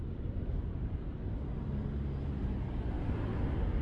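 A car overtaking a cyclist close on the left: its engine hum comes in about halfway through over the steady low rumble of riding noise.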